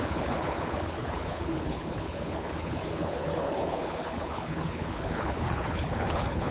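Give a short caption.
Outboard jet motor pushing a jet sled through shallow river water: a steady engine hum under the rush of water and spray along the hull.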